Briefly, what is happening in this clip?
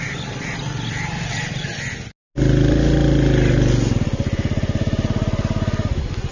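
A small engine running nearby with a steady low hum.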